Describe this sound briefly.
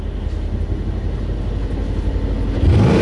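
Mercedes-AMG C63's twin-turbo V8 free-revving while parked.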